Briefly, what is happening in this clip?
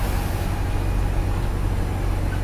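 Interior of an Alexander Dennis Enviro400H series-hybrid double-decker bus on the move: a deep drivetrain drone that swells in several long stretches and eases back in between, with scattered small clicks and rattles from the cabin.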